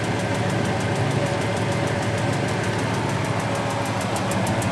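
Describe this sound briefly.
Philips SL 202 front-loading washing machine running with its drum spinning.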